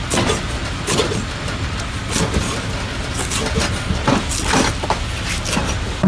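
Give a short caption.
Steel cleaver chopping leafy greens on a round wooden chopping board.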